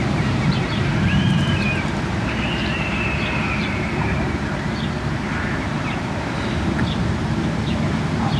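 Birds calling: a few drawn-out whistled calls, one of them longer and slowly falling, and scattered short chirps, over a steady low rumble.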